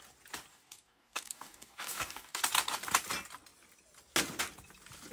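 Dry cane fencing rattling and clattering as a panel of it is pulled and moved, with a dense patch of rattling about halfway through and a sharp knock near the end.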